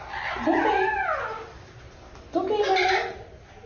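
A parrot, held wrapped in a towel while it is given a vaccine injection, making two rising-and-falling calls: a longer one about half a second in and a shorter one about three seconds in.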